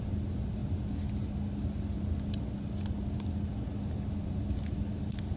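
Wire cutters clicking faintly a few times against the old metal crush washer on an oil drain plug, one sharper click near the end, over a steady low hum.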